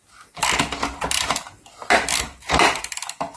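Hand tools working the corroded trunnion nut on a rusty classic Mini rear subframe. A burst of scraping and clicking comes about half a second in, followed by two sharp knocks.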